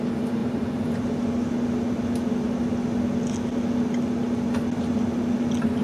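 A thirty-something-year-old air-conditioning unit running loudly with a steady, even hum and a constant low tone, with a few faint clicks over it.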